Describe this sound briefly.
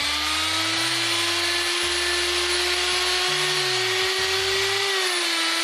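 Corded electric hand drill running with a polishing wheel in its chuck, buffing an aluminium motorcycle engine block: a steady high motor whine.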